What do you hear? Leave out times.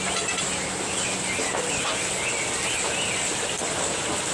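Outdoor ambience: birds chirping in the trees over a steady high insect drone.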